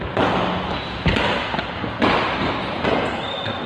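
Badminton rally: rackets striking the shuttlecock three times, about a second apart, each sharp hit followed by echo that fades.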